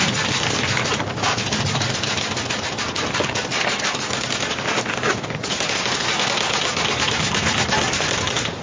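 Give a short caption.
Hand trigger spray bottle pumped over and over, a rapid run of clicks and spritzes of water onto a bare steel fender panel, rinsing off rust remover to neutralize it.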